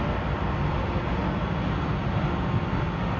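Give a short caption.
XCMG XF100 truck-mounted road surfacing machine running steadily as it works, a continuous engine and machinery noise with a steady low hum.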